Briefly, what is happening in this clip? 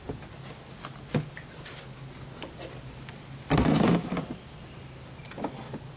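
Electric starter cranking the WaveRunner's Yamaha 650 two-stroke twin, a fast, even pulsing that does not catch: fuel is still being drawn up through the lines.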